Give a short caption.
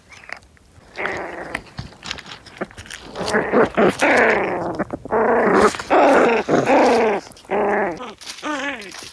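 Two puppies chewing and tearing at a mallard duck carcass: irregular crunching and clicking of bone and flesh.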